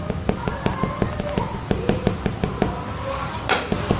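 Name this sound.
pencil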